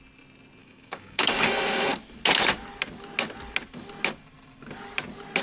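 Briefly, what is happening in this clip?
Epson all-in-one inkjet printer making a copy.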